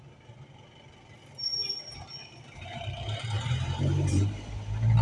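A motor vehicle's engine passing close by in the street, growing louder through the second half to a peak near the end. A brief high-pitched squeal comes about one and a half seconds in.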